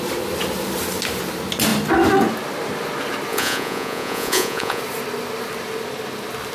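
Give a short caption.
Eudora Luftikus washer-dryer winding down with a faint hum that slowly fades away.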